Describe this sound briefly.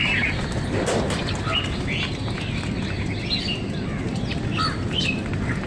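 A flock of house crows calling while they feed.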